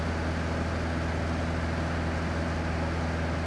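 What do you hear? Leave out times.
Light touring aircraft's engine and propeller droning steadily, heard from inside the cabin, with a strong low hum under it.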